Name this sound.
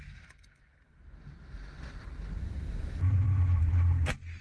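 rocket launcher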